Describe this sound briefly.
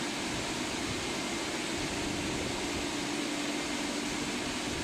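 Touchless car wash machine running.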